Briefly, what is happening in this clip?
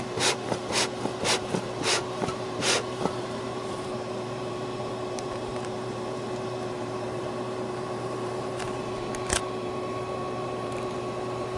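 Steady machine hum with a held whine throughout.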